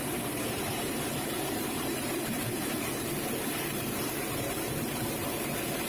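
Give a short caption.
Ecoflam oil-fired burner running: a steady rushing noise over a low hum from its blower motor and fan.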